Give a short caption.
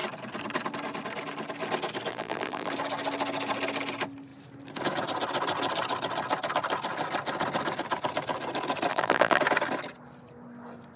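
Knife blade scraping bark off a wooden stick in fast repeated strokes.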